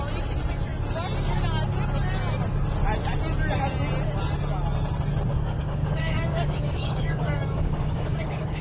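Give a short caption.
A motor coach heard from inside its cabin while driving, with a steady low rumble of engine and road. Indistinct passenger voices run over it.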